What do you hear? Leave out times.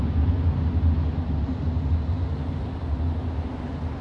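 Car driving on wet roads, heard from inside: a steady low rumble of engine and tyres that eases off for a stretch.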